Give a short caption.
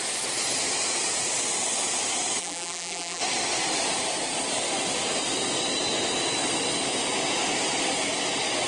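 Gas-turbine-powered mini unlimited pulling tractor running at full power under load through a pull.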